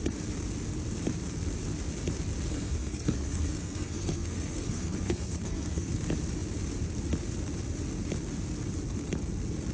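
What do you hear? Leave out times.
Heavy rain pelting a car's windshield and roof as many small ticks, over a steady low rumble of tyres on the wet highway and wind, heard from inside the cabin.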